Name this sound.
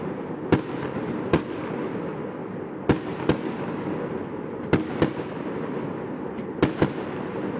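fireworks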